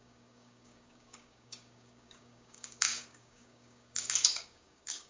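Cooked snow crab legs being snapped and cracked apart by hand: a sharp crack about three seconds in, then a loud burst of crackling shell a second later and one more snap near the end.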